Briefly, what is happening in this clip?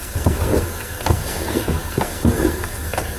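A wooden spoon stirring a thick, bubbling sesame and hazelnut paste (Tunisian zrir) in a large metal pot, with irregular soft plops and scrapes as the paste cooks.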